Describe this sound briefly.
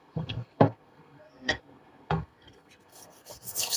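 Small wire brush scrubbing wet, rusty iron blacksmith tongs in a tub of liquid, in several bursts of quick back-and-forth strokes.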